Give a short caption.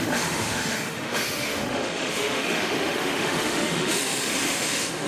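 Double-stack intermodal well cars rolling past on steel rails: continuous wheel rumble and clatter. A thin, high wheel squeal is held through the later part.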